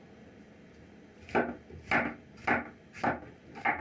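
Large kitchen knife chopping sliced mushrooms finely on a cutting board: five evenly spaced chops, a little more than half a second apart, starting about one and a half seconds in.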